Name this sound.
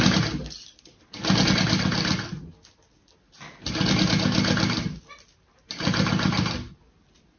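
sewing machine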